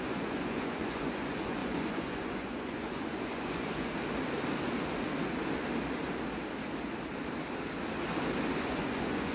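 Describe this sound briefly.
Heavy rain in a sudden downpour: a steady, dense hiss of falling water that swells a little now and then.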